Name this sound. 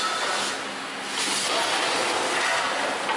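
packaging machine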